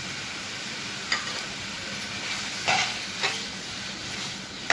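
Mutton pieces sizzling in oil in an aluminium pressure cooker while a metal spoon stirs them, scraping and knocking against the side of the pan four times.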